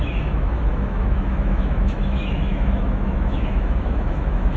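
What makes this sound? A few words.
bird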